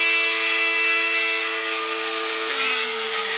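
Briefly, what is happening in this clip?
Plunge router routing a mortise in African mahogany: a steady high motor whine over the hiss of the bit cutting.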